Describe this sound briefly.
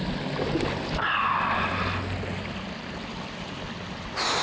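Steady water-like background noise.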